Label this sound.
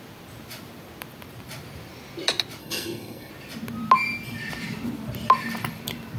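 phone taps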